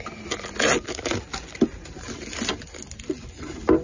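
Clear plastic shrink wrap crinkling and tearing as it is pulled off a collector's tin, in scattered crackles, with two sharp clicks near the end.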